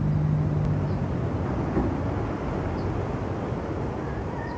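Outdoor background noise with a low, steady engine hum that fades out about a second in.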